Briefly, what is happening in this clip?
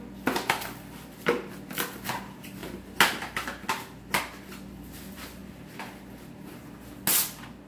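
Plastic cling wrap being handled and crinkled around a piece of fish.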